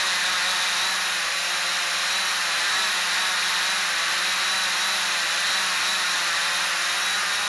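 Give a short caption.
Quanum Follow Me quadcopter's electric motors and propellers whining steadily, heard from the camera on board, the pitch wavering up and down as the motor speeds change.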